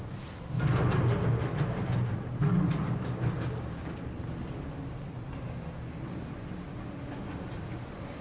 鐵線里, Magong City - Wind and Banner
Wind and Banner, At bus stop, Close to being dismantled prescription
Zoom H2n MS+XY